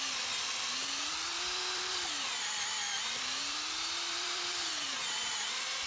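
Cordless drill boring a 15/64-inch pilot hole for a 3/8-inch lag bolt into timber. The motor runs continuously, its pitch rising and sagging about three times as the bit loads up in the wood and is eased out and back in, ending with the bit driven in to the chuck.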